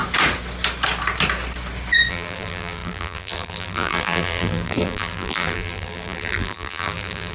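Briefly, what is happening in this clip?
Door handle and latch hardware rattling and clicking again and again as the handle is worked back and forth.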